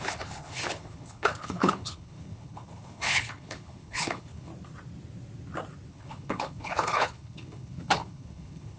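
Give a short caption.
Cardboard box and clear plastic clamshell packaging of a diecast model car being handled: scattered faint rustles, scrapes and clicks.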